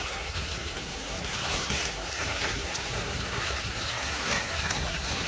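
Muddy rainwater runoff pouring over a concrete edge into a pool, a steady rushing and splashing of water with a low rumble underneath.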